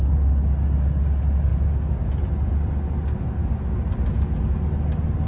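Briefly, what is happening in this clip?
Car driving along: a steady low rumble of engine and road noise.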